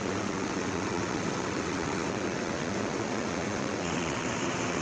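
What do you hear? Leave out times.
Loud, steady din of a bulk carrier's engine room.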